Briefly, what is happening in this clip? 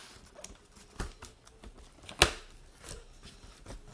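A large cardboard shipping case being ripped open by hand: tape tearing and cardboard flaps scraping and crackling.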